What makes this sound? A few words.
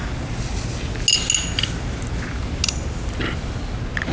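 glass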